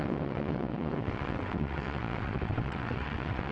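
Steady rush of wind buffeting a bike-mounted camera's microphone, mixed with tyre noise on asphalt, while riding at speed.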